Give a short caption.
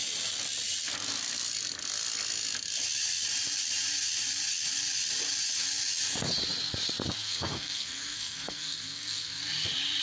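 Motorized toy train engines running along plastic track: the steady whirring and rattling of their small gear motors and wheels, with two sudden breaks.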